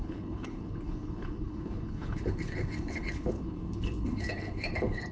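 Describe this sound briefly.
Metal knife and fork clinking and scraping on a ceramic plate while cutting an omelette.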